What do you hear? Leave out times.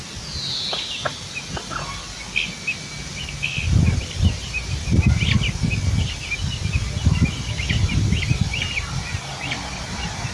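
Young chickens softly cheeping and chattering, a scatter of short faint high calls.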